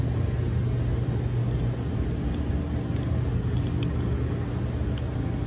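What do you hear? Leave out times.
Steady low hum and rumble of background machinery, even in level throughout.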